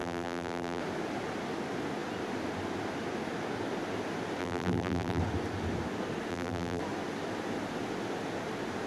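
Water pouring over a river weir: a steady, loud rush of white water. A little after halfway a brief low rumble rises over it.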